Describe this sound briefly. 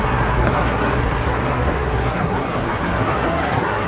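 Roadside outdoor ambience: a steady low rumble of traffic.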